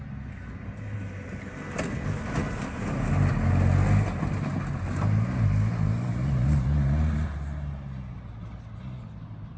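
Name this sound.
vehicle engine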